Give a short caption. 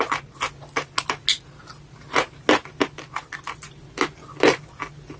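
Chalk being bitten and chewed close to the microphone.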